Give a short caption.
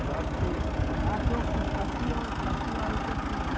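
Diesel farm tractor engine running steadily as the tractor drives along a dirt track close by.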